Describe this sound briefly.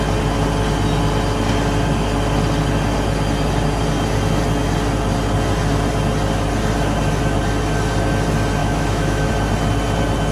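Diesel engine and hydraulics of a crawler-mounted hydraulic piling rig running steadily, with a steady high whine above the engine note.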